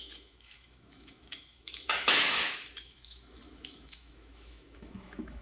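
Small clicks and taps of an Allen key and a plastic intercom mounting clamp being loosened and handled. One loud scraping rustle about one and a half seconds in lasts under a second.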